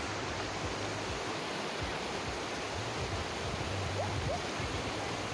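Steady rush of a river running over rapids.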